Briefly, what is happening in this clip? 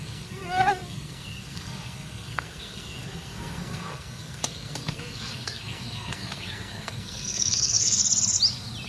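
Outdoor woodland ambience at dusk: many small high bird chirps and a steady high insect tone over a low rumble.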